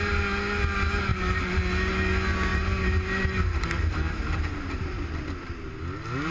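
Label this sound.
snowmobile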